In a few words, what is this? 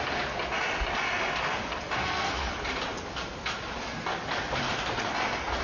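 applause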